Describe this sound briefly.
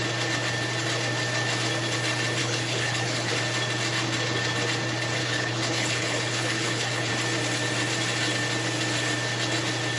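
Metal lathe running steadily while turning an aluminium chainsaw piston: a constant motor and gear hum with a thin, steady high whine over it.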